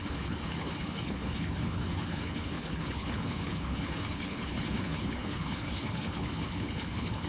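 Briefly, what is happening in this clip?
Heavy diesel truck engine idling steadily with a low, even hum.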